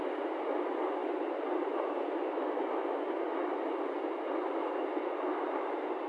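Passenger coaches of a train passing at speed: a steady rush of wheels rolling on rail.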